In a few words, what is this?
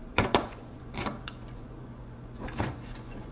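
handling clicks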